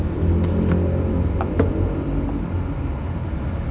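Handling sounds: a few light clicks and taps as iPod touches are moved and set down, over a steady low background hum.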